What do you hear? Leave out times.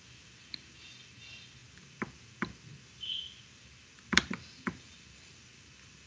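Scattered clicks and taps at a computer.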